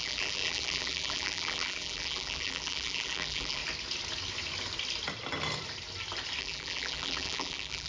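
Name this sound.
frying onions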